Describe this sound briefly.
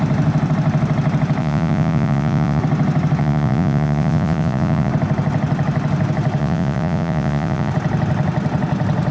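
Vintage tractor engine running under load as it pulls a weight-transfer sled, with a steady rapid exhaust beat.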